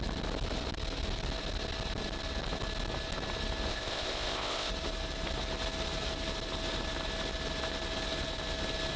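Helicopter in flight heard from on board: a steady engine and rotor drone with a constant whine held at an unchanging pitch.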